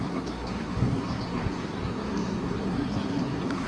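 Hoofbeats of an Arabian mare moving over a sand arena under a rider, with a single sharp click just before the end.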